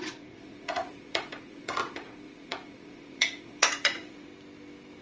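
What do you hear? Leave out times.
A metal spoon clinks against a tin can and a porcelain plate as canned peach halves are scooped out and set down. The light clinks and taps come irregularly.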